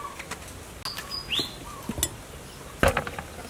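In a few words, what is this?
pouring water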